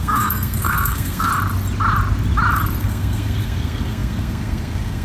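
A crow cawing five times in quick succession, about two caws a second, over a steady low rumble.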